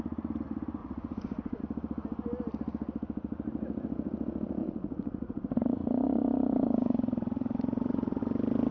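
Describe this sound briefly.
Motorcycle engine running at low revs.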